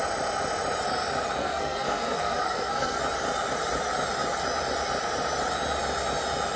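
Radio-controlled model Komatsu PC60 excavator running as it digs and swings its bucket, a steady, unbroken mechanical drone with a low hum that grows stronger about halfway through.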